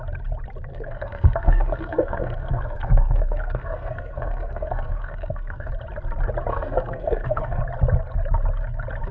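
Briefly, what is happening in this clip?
Water rushing and gurgling around a GoPro Hero3's waterproof housing under a moving kayak, heard muffled through the case. It swells and eases in waves.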